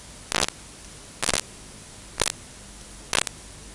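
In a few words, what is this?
tape static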